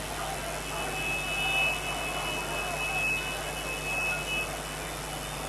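Distant city street ambience with a steady electrical hum underneath; a thin, steady high tone sounds from about a second in until near the end.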